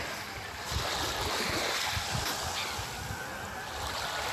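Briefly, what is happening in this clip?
Small waves lapping and washing up on a pebbly shore, the hiss of the wash swelling and ebbing. Wind buffets the microphone in low rumbles.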